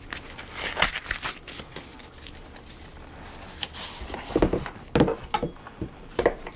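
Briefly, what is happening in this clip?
A stick of butter being taken from its cardboard box and unwrapped, its paper wrapper crinkling and tearing.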